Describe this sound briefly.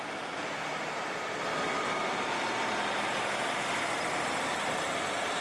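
Class 150 Sprinter diesel multiple unit running past close by on the line at Radyr.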